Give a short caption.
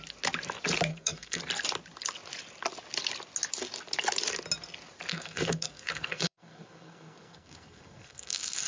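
Slime handled by hand.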